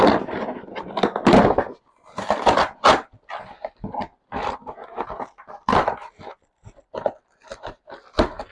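A cardboard shipping box being cut open with scissors and its flaps pulled apart, close to the microphone: an irregular series of loud crackling, scraping bursts of cardboard and tape.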